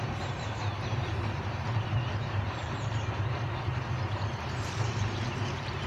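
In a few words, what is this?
rumble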